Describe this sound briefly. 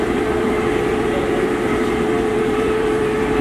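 Workshop machinery running with a steady hum and one constant whining tone throughout.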